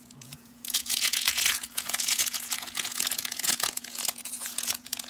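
A 1991 Topps Traded wax-paper baseball card pack being torn open by hand: loud crinkling and tearing of the wrapper, starting about a second in and going on for some four seconds.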